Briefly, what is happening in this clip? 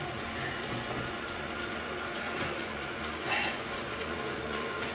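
Office multifunction colour copier scanning an original and printing a full-colour copy: motors and rollers running steadily with several clicks.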